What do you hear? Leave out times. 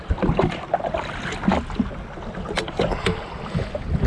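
Small waves slapping and knocking against the hull of a drifting Yamaha FXHO jet ski, with wind buffeting the microphone.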